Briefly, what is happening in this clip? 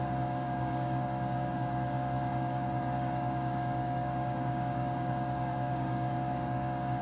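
32-line mechanical television running.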